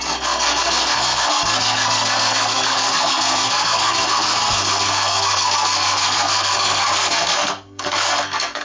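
Hacksaw cutting a chrome waste pipe held in a mitre box: steady back-and-forth sawing strokes, a brief pause about 7.5 seconds in, then a few shorter strokes as the cut finishes.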